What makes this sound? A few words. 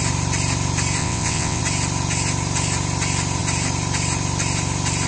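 steam engine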